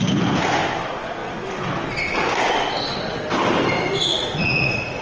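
Squash rally: the ball cracking off rackets and court walls, three hard hits a second or so apart, with brief high squeaks of court shoes on the wooden floor in between.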